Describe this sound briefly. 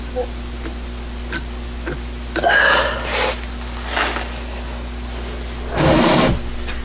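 Small metal parts of a cast-iron super spacer clinking and rubbing as it is reassembled.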